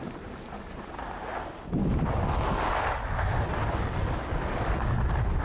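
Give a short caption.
Wind rushing over an action camera's microphone as a skier descends a snow slope, with the hiss of skis on the snow.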